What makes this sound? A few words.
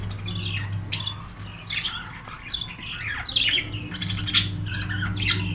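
budgerigar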